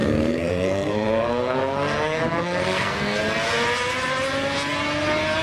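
Motorcycle engine accelerating, its pitch rising steadily.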